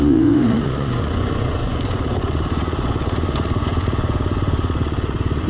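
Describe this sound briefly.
KTM 350 XC-F dirt bike's single-cylinder four-stroke engine heard close from the handlebars.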